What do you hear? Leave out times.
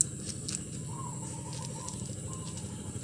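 A small clear plastic bag handled while being fitted over a plant, giving a few sharp crinkles and clicks.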